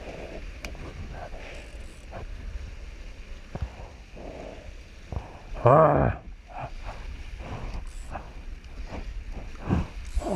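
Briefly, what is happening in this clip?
Water rushing and splashing against the hulls of a Hobie 16 catamaran sailing fast through surf, with wind buffeting the microphone. A few short, loud whoops from the crew break in.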